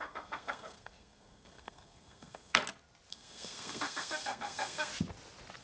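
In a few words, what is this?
chicken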